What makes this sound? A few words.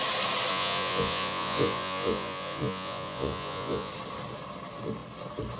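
tap water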